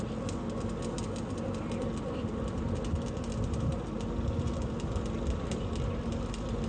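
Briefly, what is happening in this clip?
Borewell drilling rig running.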